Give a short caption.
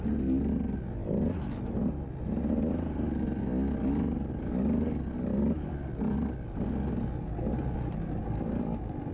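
KTM EXC enduro motorcycle engine, heard from the bike being ridden, revving up and down again and again with the throttle along a trail.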